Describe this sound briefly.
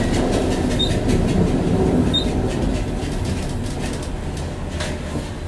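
Elevator car travelling upward: a steady low rumble and hum.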